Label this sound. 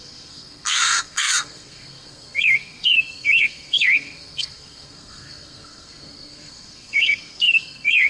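crow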